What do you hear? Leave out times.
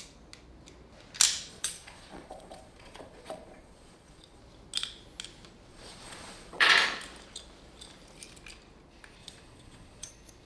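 Hand tools clicking and clinking against the metal parts of a motorcycle being worked on with a screwdriver. The clicks come irregularly, with a few louder knocks spread through.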